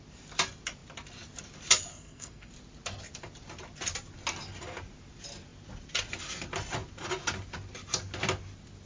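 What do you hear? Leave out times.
Irregular clicks and light knocks of plastic and metal parts being handled inside a Philips DCC900 cassette deck as it is taken apart by hand. The clicks come in busier flurries at times.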